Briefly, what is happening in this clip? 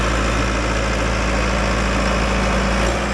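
John Deere 650J crawler dozer's diesel engine running steadily as the machine drives on its freshly reinstalled hydrostatic transmission.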